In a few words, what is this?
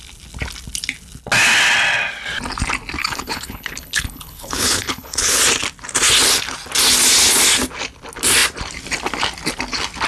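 eating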